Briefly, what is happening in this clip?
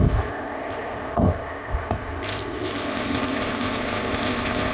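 Aerosol spray paint cans hissing in short spurts.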